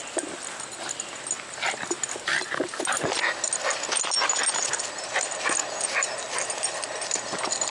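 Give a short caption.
A small dog giving short excited yips and whimpers at play, scattered through with sharp clicks and knocks.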